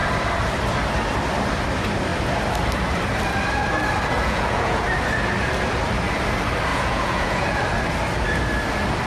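Steady hubbub of a large indoor exhibition hall: many distant voices blending over a constant low background rumble.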